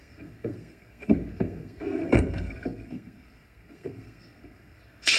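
A few knocks and clunks as the locomotive's body part and the blast gun are handled inside a sandblasting cabinet. Near the end the sandblaster's gun opens with a sudden, steady hiss of air and abrasive: blasting the old paint off has started.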